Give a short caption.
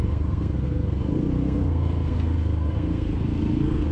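Dirt bike engine running, its pitch shifting a little now and then.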